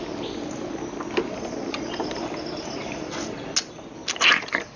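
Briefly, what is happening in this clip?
Insects chirping in runs of short, even pulses over a steady high-pitched drone.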